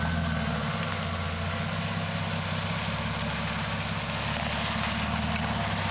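Jeep Cherokee's engine running steadily at low revs as it crawls through a muddy rut.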